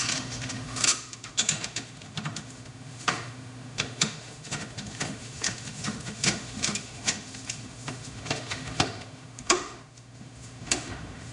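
Irregular metallic clicks and knocks as the motor mount bracket is fitted and fastened back onto a dishwasher's pump motor.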